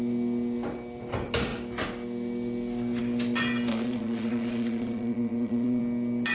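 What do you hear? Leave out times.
Century-old flywheel platen printing press running.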